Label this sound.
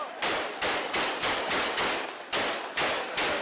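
gunfire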